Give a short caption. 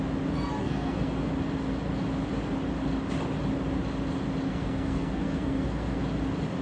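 Steady machine hum with a constant low tone over an even background noise.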